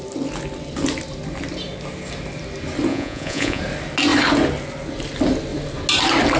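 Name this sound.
spatula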